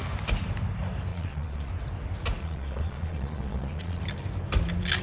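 Scattered soft hoofbeats of a horse loping on arena dirt, with small birds chirping in short high downward chirps over a steady low rumble.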